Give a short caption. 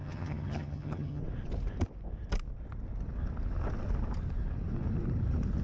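Mountain bike descending a dirt forest trail at speed: wind buffeting the on-bike microphone over tyre and trail noise, with sharp knocks and rattles from the bike over rough ground.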